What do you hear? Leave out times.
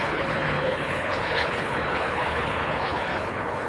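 City street traffic with a heavy vehicle passing close.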